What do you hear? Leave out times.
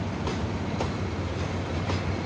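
Eastern & Oriental Express passenger carriages rolling slowly past: a steady rumble of the train's wheels on the rails, with clicks as the wheels cross rail joints.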